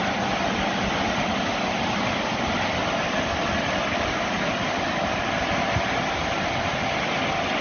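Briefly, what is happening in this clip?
CSB tunnel car wash drying blowers running, a loud steady roar of rushing air as the car passes under the overhead and side air nozzles.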